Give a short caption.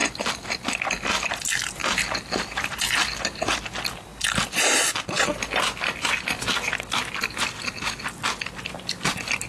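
Close-miked eating of spicy mixed noodles with aged kimchi: steady wet chewing and crunching mouth sounds, with four louder, longer slurps of noodles spread through.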